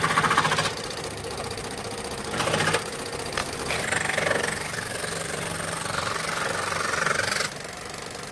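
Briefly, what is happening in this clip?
A wooden-armed scroll saw runs, its blade cutting up and down through a wooden spoon blank.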